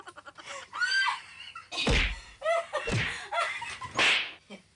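Women laughing and squealing, with short wordless cries, and two dull thumps about two and three seconds in.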